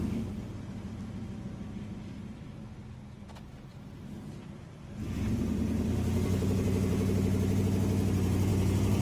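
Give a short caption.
Lifted Chevy pickup's engine revving hard while the truck is stuck in deep mud on Bogger mud tires. The revving comes in two long pushes.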